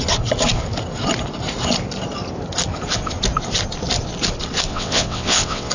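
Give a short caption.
Scraping and many irregular sharp clicks and knocks of wood and metal as a log post is handled and taken down from a log-holding vise.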